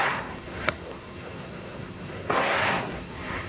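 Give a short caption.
Crumbly red soil mix being scooped up by hand and let fall back into a plastic tub.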